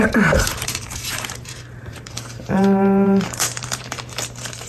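Clear plastic zip bags crinkling as they are handled, in short irregular crackles, with a brief steady hum about halfway through.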